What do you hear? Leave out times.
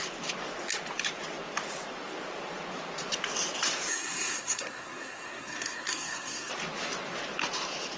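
Thread tape being pulled off its roll and wound around the threads of a PVC pipe fitting: faint scattered clicks and crackles of tape and plastic being handled.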